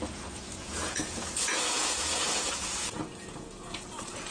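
Skewers sizzling as they cook on a hot pan at the table, with a few light clicks of skewers or utensils against the pan. A little under one and a half seconds in, a loud burst of hissing sizzle lasts about a second and a half, then dies back to a low sizzle.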